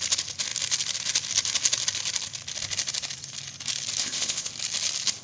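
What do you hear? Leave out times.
Thin plastic salt sachet crinkling in the hands while coarse salt is shaken out of it and patters into a plastic bowl. The rustle is continuous.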